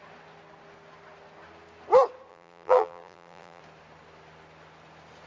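A dog barking twice in quick succession, over a steady low hum.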